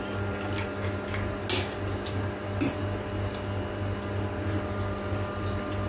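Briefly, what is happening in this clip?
Eating noodles with a fork from a ceramic bowl: chewing and small slurping noises.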